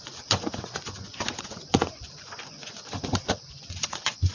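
Sheets of coloured paper being handled on a tabletop: irregular soft taps and paper rustles as the sheets are flipped through and pressed down.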